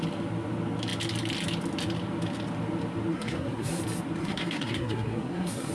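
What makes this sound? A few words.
spray can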